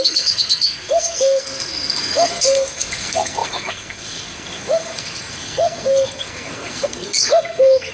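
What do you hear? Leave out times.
Caged pet birds calling.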